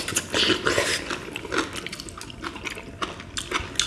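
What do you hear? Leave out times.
Several people eating spicy braised monkfish and side dishes: wet chewing and slurping.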